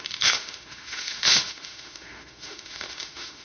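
Glossy magazines and their paper being handled and shuffled: two sharp, loud paper rustles about a second apart, then faint crinkling.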